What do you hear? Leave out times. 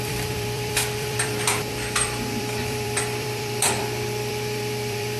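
Steady machinery hum of an engine room, with several short, sharp metallic clicks and taps scattered through it as a hand tool knocks against fittings inside the engine's chain case.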